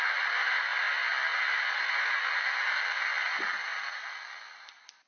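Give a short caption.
Steady steam hiss from the Zimo sound decoder's speaker in a Hornby OO gauge model of the LNER A4 locomotive Bittern, standing still.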